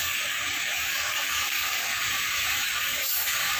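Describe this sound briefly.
Steady hiss of rain falling.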